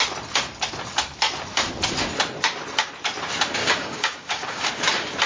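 Wooden handloom being worked: a steady run of sharp wooden clacks, about three to four a second.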